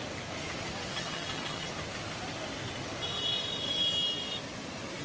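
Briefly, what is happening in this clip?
Steady, loud rush of water pouring over an overflowing lake's weir.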